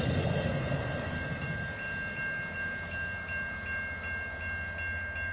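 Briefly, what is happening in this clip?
The rear passenger car of a passing train rumbles by on the rails, and the train noise fades as it draws away. A level-crossing warning bell rings steadily throughout.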